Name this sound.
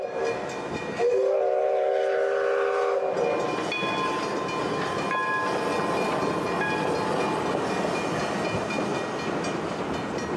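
steam train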